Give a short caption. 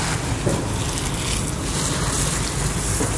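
Wind buffeting a phone's microphone.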